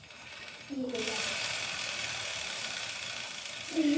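Hand-spun motorcycle rear wheel freewheeling on its stand, its drive chain and sprocket running with a steady whir that starts about a second in.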